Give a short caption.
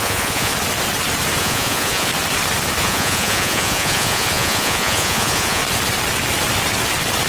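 Steady rain falling on wet ground, an even, unbroken hiss of many drops with a few single drips standing out now and then.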